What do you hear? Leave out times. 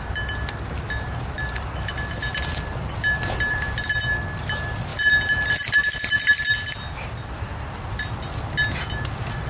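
Small metal collar bell or tags on a beagle jingling in short irregular shakes as the dog moves and sniffs.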